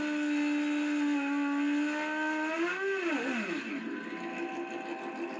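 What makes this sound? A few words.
motorcycle engine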